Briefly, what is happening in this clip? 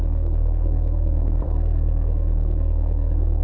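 Jaguar F-Type V8S's supercharged 5.0-litre V8 heard at the tailpipes with the active exhaust valves open.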